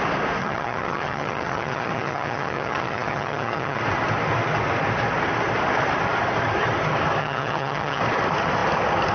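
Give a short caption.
HO-scale model freight cars rolling along the track with a steady rolling noise of small metal wheels on the rails.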